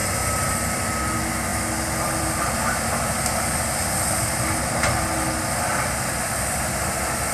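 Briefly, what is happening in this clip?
Hitachi crawler excavator's diesel engine running steadily as the machine works, with a steady whine that shifts in pitch now and then.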